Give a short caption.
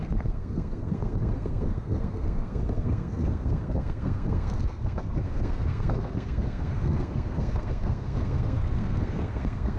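Heavy wind buffeting the microphone as a Specialized Diverge gravel bike rides fast on a dirt track, with a steady low tyre rumble and frequent small rattling clicks from bumps in the surface.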